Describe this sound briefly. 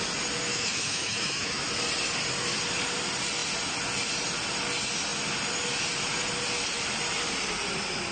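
Electric angle grinder running steadily with a high whine while grinding.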